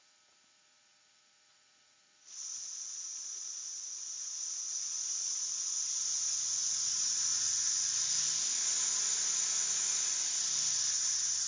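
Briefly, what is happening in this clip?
Four-cylinder oscillating model marine steam engine running on compressed air: a loud hiss of exhausting air over a low beat that climbs in pitch as the engine speeds up and falls again as it slows.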